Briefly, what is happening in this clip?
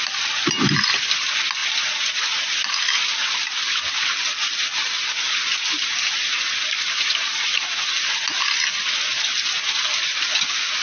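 Steady hiss of rain falling, with a few faint clinks of spoons on plates.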